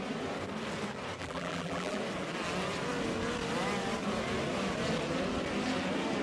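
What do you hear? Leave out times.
Several midget race cars' engines running hard on a dirt oval, their pitch rising and falling as they accelerate through the turn and pass by.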